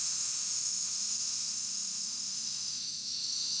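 Pressurised tetrafluoroethane vapour hissing steadily out of a partly opened valve on a small clear plastic pressure tube. The hiss is the pressure being released, which lets the liquid inside boil.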